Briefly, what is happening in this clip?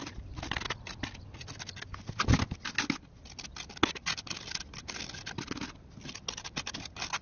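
A busy run of clicks and scrapes from clay roof tiles being handled and set back in place, and from a trowel scraping ridge pointing compound.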